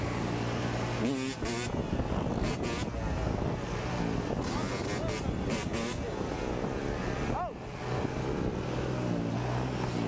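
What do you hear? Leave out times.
Several dirt bike and ATV engines running and revving close by, with wind buffeting the microphone of the moving bike.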